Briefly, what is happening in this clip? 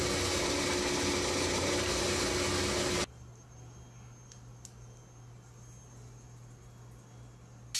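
Rolling mill running steadily as a silver strip is fed between its steel rollers.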